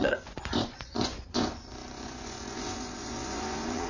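A horse lying in straw makes a series of short snorting, snore-like grunts. From about three seconds in, a steady low droning tone takes over.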